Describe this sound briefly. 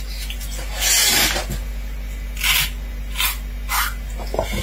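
Knife slicing through a dogfish's rough, sandpaper-like skin on a wooden chopping board.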